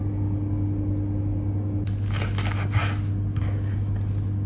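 A steady low hum, then from about one and a half seconds in fresh flat-leaf parsley rustling and tearing in several bursts as its leaves are pulled off the stems by hand.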